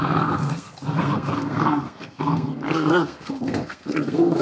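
Puppies play-growling while wrestling over a toy, in about four short, low bouts of growling.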